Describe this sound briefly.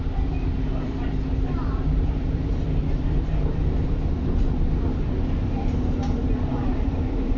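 Bus engine and driveline running under way, heard from inside the passenger saloon.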